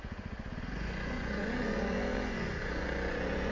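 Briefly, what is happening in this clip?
Honda CRF300L Rally's single-cylinder engine pulling away and accelerating.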